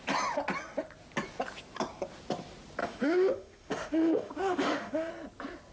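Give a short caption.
A young man coughing, hacking and moaning in short irregular fits.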